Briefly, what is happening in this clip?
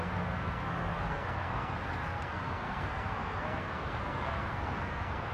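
Steady outdoor background noise, a low rumble with hiss, with no distinct events.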